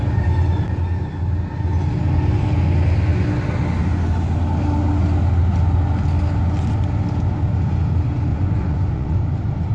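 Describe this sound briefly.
Two Class 68 diesel-electric locomotives running in with a freight train, their Caterpillar V16 diesel engines drumming steadily and growing louder as they draw near and pass.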